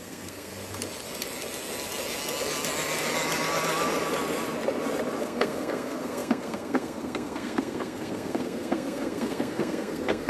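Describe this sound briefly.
Garden-railway model freight train rolling past on the track, its wagon wheels clicking over rail joints.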